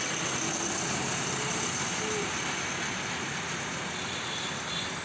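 Wind rushing over the microphone with road noise from a moving vehicle: a steady rushing noise that slowly gets quieter.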